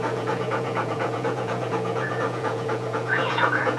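A dog panting steadily in an even rhythm, over a constant low hum.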